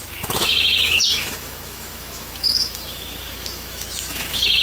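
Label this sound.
songbird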